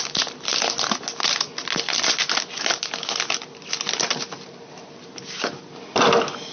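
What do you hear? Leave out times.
A Pokémon trading card booster pack being torn open.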